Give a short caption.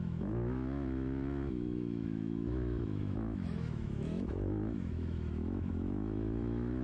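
Honda CRF250R single-cylinder four-stroke motocross bike ridden hard on a dirt track, heard from on board: the engine revs up and drops back again and again through gear changes and turns.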